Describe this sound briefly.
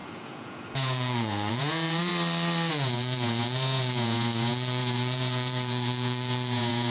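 Gas chainsaw cutting through an ash trunk near the ground, running in two long spells.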